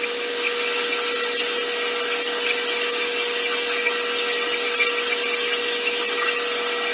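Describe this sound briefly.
Milling machine spindle running with a steady whine while an end mill takes a light skim cut across the top of a mini lathe carriage.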